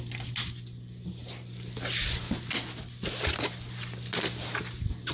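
Handling noises: scattered sharp clicks and knocks with light rustling as someone fiddles with an aquarium light's plug and timer, over a steady low hum.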